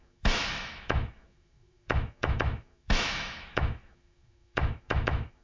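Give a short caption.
Percussion playing a repeating pattern of sharp knocks and low thumps.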